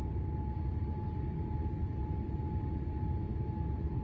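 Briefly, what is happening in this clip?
Steady cabin noise inside a Boeing 787-8 airliner descending on approach with flaps extended: a low rumble of airflow and engines, with a steady high hum running through it.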